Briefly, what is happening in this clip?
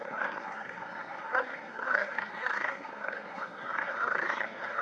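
A chorus of frogs croaking, many calls overlapping without a break, with a few faint high whistles above.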